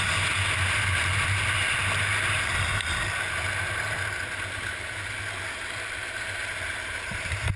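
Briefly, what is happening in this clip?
Wind rushing over the microphone and a street luge's wheels rolling on asphalt at speed.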